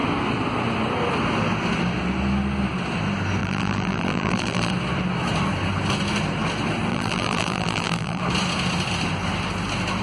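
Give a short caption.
Inside a Marcopolo Gran Viale city bus under way: its diesel engine runs steadily under the road and cabin noise.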